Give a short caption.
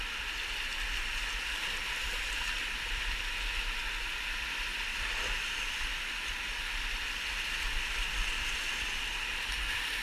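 Whitewater rapid rushing steadily around an open canoe running through it, over a low rumble, with a few knocks.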